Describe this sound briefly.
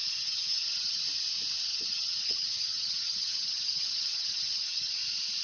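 Steady, high-pitched insect drone of crickets or cicadas, with scattered light clicks and knocks.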